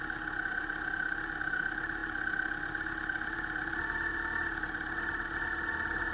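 Motorcycle engines idling steadily.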